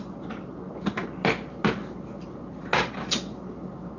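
A person drinking from a plastic bottle, making short, sharp gulping clicks. Three come about half a second apart, then two louder ones follow about a second later.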